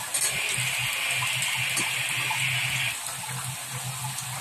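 Chopped ginger sizzling in hot oil in a wok: a steady frying hiss that grows louder for about three seconds after a light click near the start.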